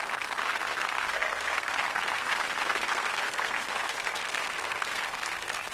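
Studio audience applauding steadily: dense clapping from many hands.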